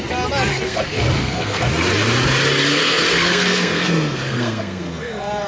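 Off-road 4x4 engine revving up, holding high for a second or two, then easing back down while the vehicle drives through mud, loudest near the middle with a rush of noise. Spectators talk at the start and end.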